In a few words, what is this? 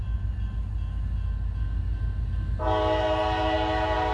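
train horn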